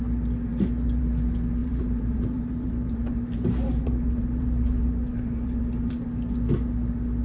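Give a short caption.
Hands cracking and picking apart steamed blue crab shells.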